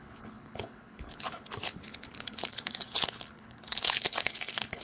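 Trading cards being handled, with scattered small clicks, then from about four seconds in a foil Pokémon booster pack wrapper crinkling loudly as it is torn open.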